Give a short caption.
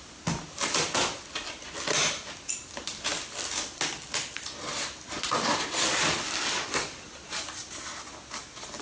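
Scissors cutting the packing tape on a cardboard box, with cardboard scraping and knocking as the box is handled. Irregular clicks and short rasps.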